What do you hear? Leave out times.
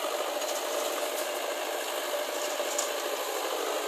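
Diesel engines of a JCB 3DX backhoe loader and a tractor running steadily as the loader works, with a slight wavering in pitch.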